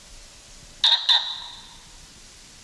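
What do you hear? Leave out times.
A string of different animal calls.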